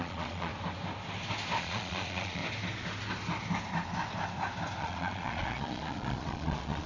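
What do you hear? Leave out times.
Heavy machinery at a stone-crushing yard running with a steady low rumble and a rhythmic clatter.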